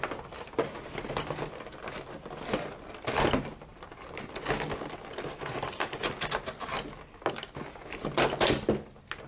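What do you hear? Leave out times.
Cardboard packaging being handled: rustling and scraping of cardboard insert pieces and string ties being pulled loose.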